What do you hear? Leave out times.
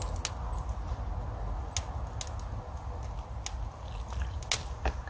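Light scattered clicks and taps of a metal spoon against a wooden bowl while stirring bannock mix of flour and water.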